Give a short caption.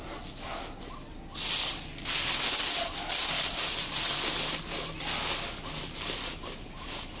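Rustling and crinkling as a black leather handbag is handled and rummaged inside.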